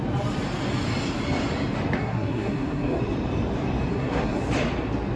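R142/R142A subway train running along the track in the station, a steady loud rumble, with a brief sharp sound about two seconds in and a stronger one about four and a half seconds in.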